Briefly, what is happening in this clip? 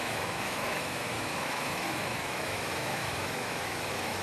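Steady rain falling, an even hiss that holds at the same level throughout.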